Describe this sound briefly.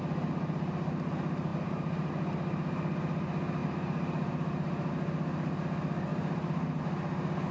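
Diesel train's underfloor engine running at a steady drone, heard from inside the carriage as the train travels.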